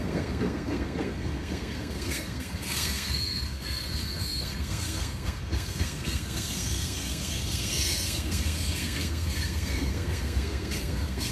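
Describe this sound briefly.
Freight cars rolling past at close range: a steady, loud rumble of steel wheels on rail with wheel clatter over the joints.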